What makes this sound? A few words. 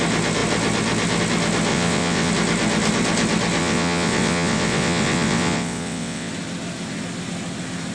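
boat engine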